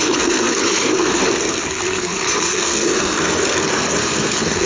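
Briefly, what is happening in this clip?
A stream of water pouring into a plastic bucket, splashing and churning as the bucket fills.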